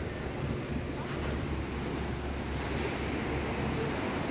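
Sea surf churning and breaking against a rocky cliff face, a steady wash of water noise, with wind buffeting the microphone as a low rumble.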